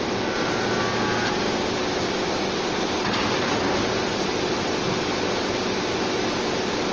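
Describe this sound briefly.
Y83-300 hydraulic metal-chip briquetting press running.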